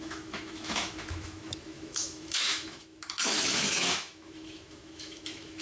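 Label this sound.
duct tape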